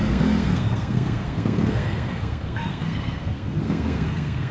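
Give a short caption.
Motorcycles and scooters passing close by in street traffic, their small engines rising and falling in pitch as they go past.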